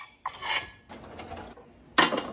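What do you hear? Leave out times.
Dishes and cutlery clinking and clattering in a dishwasher's racks and cutlery basket as they are handled: a string of sharp clinks and knocks, with a few longer rattling stretches.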